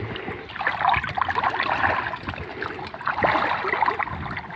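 Shallow pond water sloshing and splashing as a wading man gropes with his hands under submerged branches, in two busier spells.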